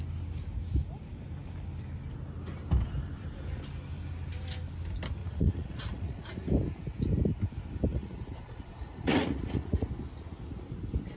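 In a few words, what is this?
car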